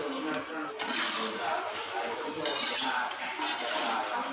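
Metal spatula scraping and clanking against the inside of a metal wok while stirring pieces of pork in spice paste. There are sharp scrapes about a second in, near three seconds and around four seconds.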